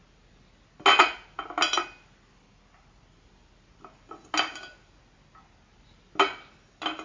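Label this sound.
plastic toys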